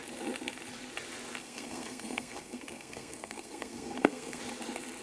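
Surface noise of a red flexi-disc (sonosheet) record playing on a turntable with no programme left on it: a steady hiss with scattered crackles and clicks, one sharper click near the end and a burst of louder clicks at the very end.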